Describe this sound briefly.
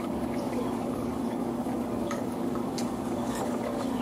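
A pickle wedge being bitten and chewed by a man wearing dentures.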